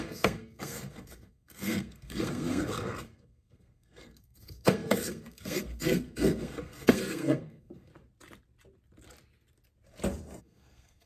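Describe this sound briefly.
A kitchen tap runs over napa cabbage leaves being rinsed in a steel sink.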